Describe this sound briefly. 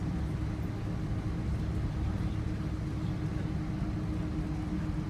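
Steady cabin noise of a Boeing 777-300 taxiing after landing: a low rumble from the engines and cabin air system with a steady hum over it.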